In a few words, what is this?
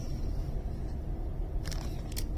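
plastic wrap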